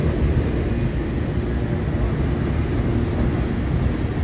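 Hot-air balloon's propane burner firing in a long, steady blast into the envelope during inflation.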